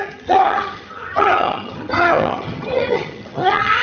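High-pitched voices shouting in short, separate calls, about one a second, each call rising and falling in pitch.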